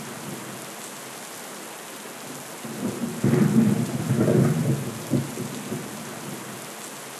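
Thunderstorm: steady rain hiss, with a crackling roll of thunder starting a little under three and a half seconds in that rumbles for about two seconds and then dies back to the rain.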